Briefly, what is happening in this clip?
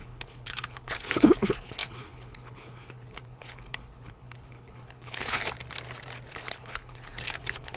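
Paper burger wrapper crinkling in the hands in scattered bursts while a chicken burger is eaten.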